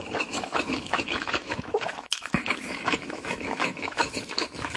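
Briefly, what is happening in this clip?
A person eating close to the microphone: repeated bites and chewing with crunchy, clicking mouth sounds and a few brief pauses.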